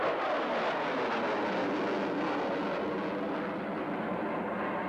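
Jet noise from an F-4 Phantom's twin J79 turbojets as it flies past overhead, loud and steady, its pitch falling over the first few seconds as it draws away.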